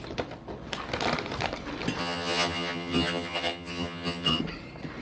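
Spoons and chopsticks clinking and tapping against plates and bowls while people eat: a scatter of sharp clicks of uneven loudness, with one short ring about two and a half seconds in.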